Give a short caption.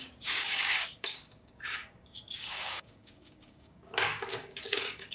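Abrasive rubbing and scraping of a part being sanded by hand, in irregular bursts of strokes.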